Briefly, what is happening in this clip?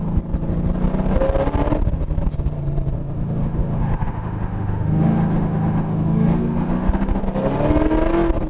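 GM LS7 7.0-litre V8 of a track car, heard onboard as it is driven hard around an autocross course; the engine note climbs and drops again and again as it accelerates and lifts off between corners.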